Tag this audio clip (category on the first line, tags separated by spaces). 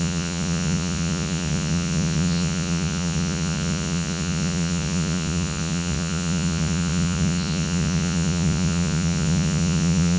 Soundscapes > Nature
nature modified-soundscape raspberry-pi natural-soundscape phenological-recording artistic-intervention sound-installation Dendrophone alice-holt-forest weather-data soundscape field-recording data-to-sound